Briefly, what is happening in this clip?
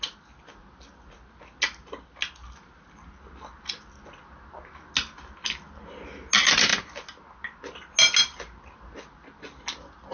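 A metal spoon clinking and scraping against a porcelain soup bowl, many light taps spread out, several with a short ringing tone, with chewing of dumplings and rice cakes in between.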